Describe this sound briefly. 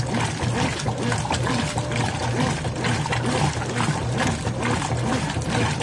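Consul 13 kg top-load washing machine agitating a load of socks in water, a rhythmic churning swish.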